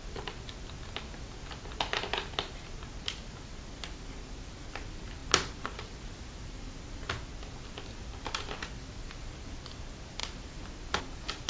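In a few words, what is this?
screwdriver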